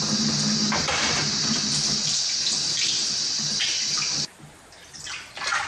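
Kitchen tap running into a stainless steel sink while a drinking glass is rinsed under it, with one sharp knock about a second in. The water cuts off suddenly about two-thirds through, leaving a few faint clinks of dishes being handled.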